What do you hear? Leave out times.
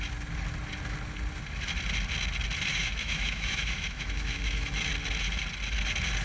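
Motorcycle engine running under way with strong wind noise on the microphone.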